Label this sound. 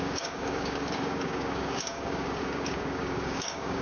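transplanter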